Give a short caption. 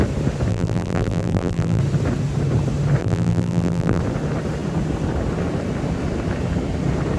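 A boat motor running steadily with a constant low hum, under wind buffeting the microphone.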